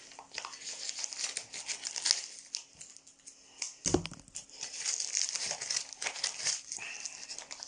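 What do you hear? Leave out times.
Packing paper crinkling and tearing as a tightly taped package is unwrapped by hand, in irregular crackles.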